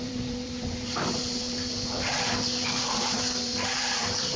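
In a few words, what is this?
factory machinery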